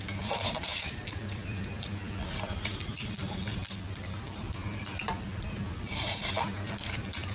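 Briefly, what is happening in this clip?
Cooked crayfish shells being cracked and peeled by hand in thin plastic gloves: irregular crackles, snaps and rustles that come in clusters, with quieter stretches between.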